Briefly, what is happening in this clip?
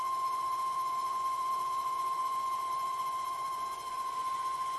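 Small CNC lathe running the roughing pass of an automatic turning cycle, giving a steady high whine at one unchanging pitch.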